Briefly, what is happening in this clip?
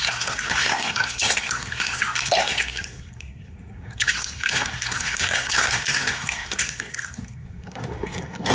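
Water splashing and dripping in a shallow container as toys are moved through it, in three bursts with short pauses between.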